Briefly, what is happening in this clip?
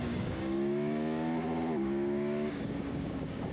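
KTM Super Adventure's V-twin engine running as the motorcycle is ridden.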